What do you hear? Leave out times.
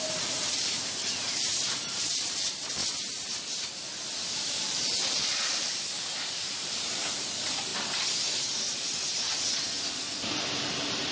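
5-axis CNC router (Woodmaster Pro-Master-T3AP) machining a wooden part.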